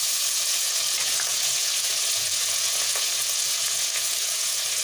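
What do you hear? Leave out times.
Onion paste frying in hot oil in a nonstick kadai, a steady sizzle that slowly eases, stirred with a wooden spatula that scrapes and ticks against the pan.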